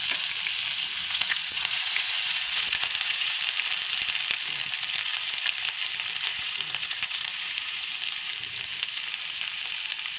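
Crushed ginger and garlic sizzling in hot coconut oil in a pan: a dense frying hiss full of small pops, gradually quietening.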